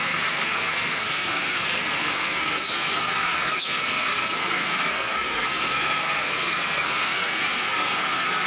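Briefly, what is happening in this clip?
Rental go-kart engines (twin Honda GX200 four-strokes) running hard on the track, heard from on board as a steady engine noise.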